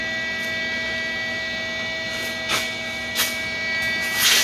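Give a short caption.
Steady electrical hum from a MIG welder switched on and standing by, not yet welding. A few short knocks and rustles break in.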